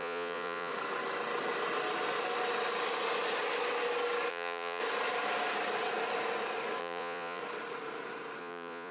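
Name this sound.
truck engine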